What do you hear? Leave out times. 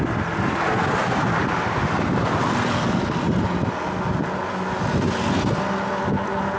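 Wind buffeting the microphone while riding along a road, with a steady hum.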